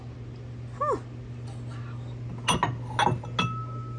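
China bowls clinking against each other four times in quick succession as they are handled and set down among stacked dishes, the last knock leaving a thin ringing tone. A steady low hum runs underneath, and a brief rising-and-falling whine comes about a second in.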